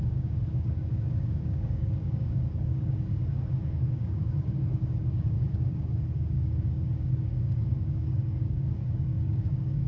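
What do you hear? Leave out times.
Cabin sound of a Boeing 737-800 taking off, heard from a seat over the wing.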